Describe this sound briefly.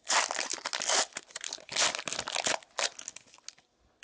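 Foil wrapper of a 2017 Panini XR Football card pack being torn open and crinkled.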